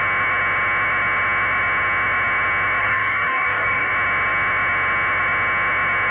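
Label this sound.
hiss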